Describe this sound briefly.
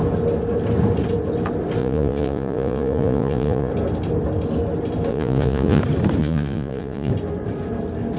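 Inside a MAZ 105 city bus under way: steady engine and driveline drone with a constant whine, and the body and fittings rattling over the road.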